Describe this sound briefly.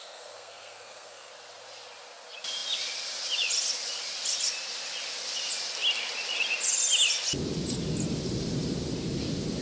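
Outdoor forest ambience: small birds chirping with short high calls over a faint hiss.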